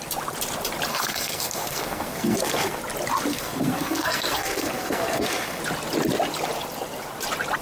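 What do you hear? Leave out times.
Water lapping and trickling against a wooden boat's hull.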